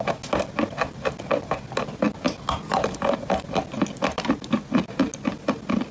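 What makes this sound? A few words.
chewing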